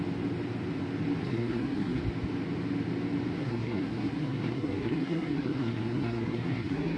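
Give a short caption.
Metal planing machine running with a steady hum and mechanical noise as it planes a lathe bed.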